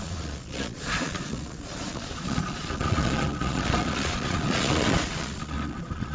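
Wind gusting against an ice fishing shelter's fabric walls, a low unsteady rumble that swells about halfway through, with a single sharp click near the end.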